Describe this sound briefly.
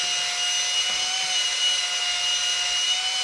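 Hand-held drill spinning a paddle mixer bit in a plastic bowl of thickened epoxy glue, a steady motor whine.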